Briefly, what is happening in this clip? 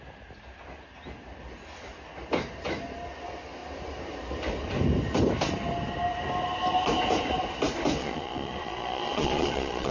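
Limited express electric train running past close by, its wheels clacking over the rail joints in a steady rhythm, with a whine that slides up and down.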